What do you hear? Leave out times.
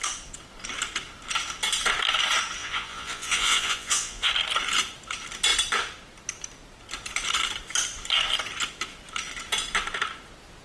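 Dillon SL900 progressive shotshell reloading press worked by hand.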